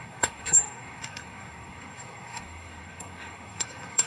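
A few sharp clicks and small taps as the rubber flyback anode cap is worked onto the anode button of a CRT picture tube's glass. One loud click comes just under a second in, then light ticks near the end.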